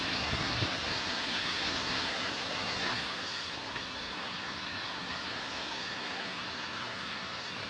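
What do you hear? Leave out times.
Strong wind blowing through leafy trees.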